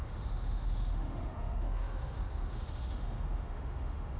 small pier, Castle Mill Stream, Oxford, UK - morning ambience, train
on a small pier at Castle Mill Stream, listening to passing-by trains and the ambience of that sunny morning in early spring.
(Sony PCM D50, Primo EM172)